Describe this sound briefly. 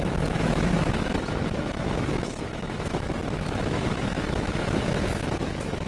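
Porsche Cayman at speed on a race track, heard from on board.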